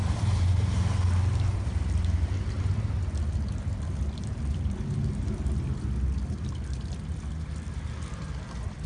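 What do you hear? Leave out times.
Water trickling from a stone mask spout into a stone basin of a wall fountain, a steady splashing stream.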